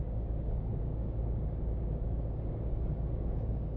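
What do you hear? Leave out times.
Scania P410 car-carrier truck driving at a steady pace, heard from inside the cab: a constant low engine drone with road and tyre noise.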